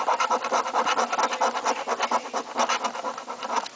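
A coin scraping the latex coating off a paper scratch-off lottery ticket in rapid back-and-forth strokes, stopping just before the end.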